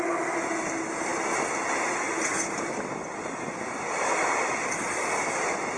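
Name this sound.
freight train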